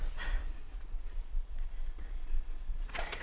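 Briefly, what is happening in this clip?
A woman's tearful breathing, with a few sharp gasping intakes of breath, and the rustle of paper sheets being handled.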